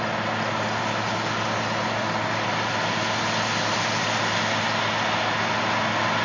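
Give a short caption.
Challenger 670 combine running while harvesting wheat: a steady engine drone with a low hum under a broad even rushing noise, slowly growing louder as the combine comes nearer.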